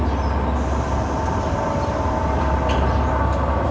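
KiHa 150 diesel railcars pulling away from a station, the diesel engine running under load with a steady low rumble and a few steady whining tones. A light click comes about three seconds in.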